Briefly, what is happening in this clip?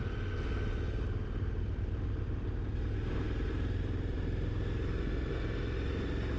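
KTM 1290 Super Adventure R's V-twin engine running steadily while riding at low speed. Its note rises and falls a few times with the throttle.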